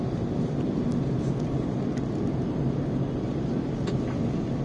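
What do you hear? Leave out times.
Steady cabin noise inside an Airbus A350 airliner descending through cloud: an even, low rush of airflow and engine noise, with a faint thin tone above it and a few light ticks.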